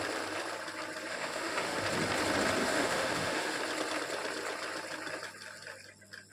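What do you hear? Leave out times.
Electric sewing machine stitching dense satin-stitch fill into small triangle motifs, run in bursts under hand-guided fabric.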